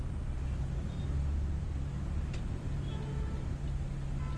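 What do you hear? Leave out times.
Volvo B9R coach's rear six-cylinder diesel heard from the cab, its note rising and falling a few times as the bus speeds up and slows.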